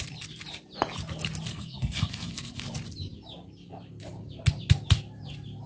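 Stone pestle grinding chillies, garlic and shallots in a stone mortar (ulekan and cobek): a run of scraping and small knocks of stone on stone, with a few sharper knocks near the end.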